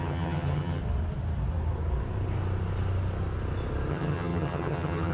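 Street traffic: vehicle engines running past in a steady low rumble.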